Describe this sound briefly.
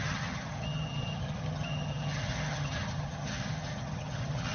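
Kubota SVL compact track loader with a forestry mulcher head running under load, its diesel engine and mulcher drum working through brush and small trees. Its reversing alarm sounds in runs of short, evenly spaced beeps several times as it backs up.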